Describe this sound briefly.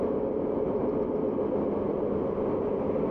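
Running noise inside a JR Hokkaido 731 series electric train's motor car under way at steady speed: rolling wheel and track noise under a steady layered hum from the traction motors and Hitachi IGBT inverter.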